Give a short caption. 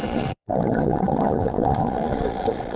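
Scuba diver breathing through a regulator underwater.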